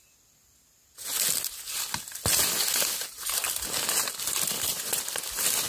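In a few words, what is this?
dry vegetation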